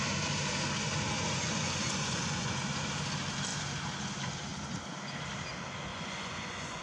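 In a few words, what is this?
tractor engine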